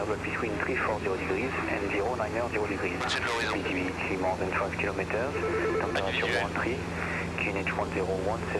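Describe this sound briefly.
Steady drone of a Robin DR400's single piston engine and propeller in cruise, heard from inside the cockpit, under almost continuous talking.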